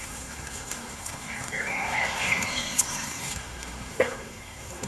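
A car passing on a wet road, its tyre hiss swelling and fading. There is a short, sharp knock about four seconds in.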